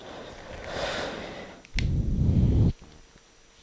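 Handling of an SDHC memory card's plastic blister package, with a breathy rush of noise, a sharp click about two seconds in, and then a heavier low rumble for about a second.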